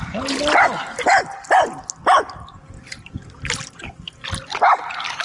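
A dog on a dock barking at a passing kayaker: a run of sharp barks about half a second apart, then one more bark near the end. These are territorial alert barks at a stranger.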